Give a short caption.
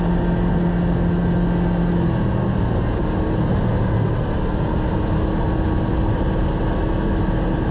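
Kawasaki KRX side-by-side's engine running under way on a trail. It holds a steady note most of the time.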